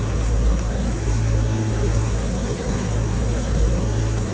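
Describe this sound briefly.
A motor cruiser's engines running steadily under way.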